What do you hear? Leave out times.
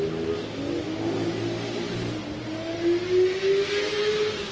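An engine runs throughout, its pitch slowly sliding down and up as the revs change, with a few sharp clicks along the way.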